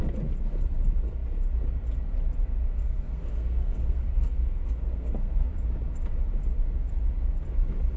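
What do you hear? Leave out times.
Off-road 4x4 driving along a dirt forest trail, heard from inside the cabin: a steady low engine and tyre rumble with faint small rattles throughout.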